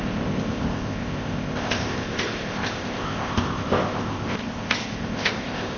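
Knife work on a whole bluefin tuna lying on a wooden board: sharp clicks and knocks about every half second from about one and a half seconds in, over a steady hum and a hiss of background noise.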